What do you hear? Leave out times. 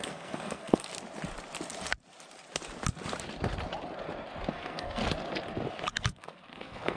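Footsteps crunching through dry leaves and brush.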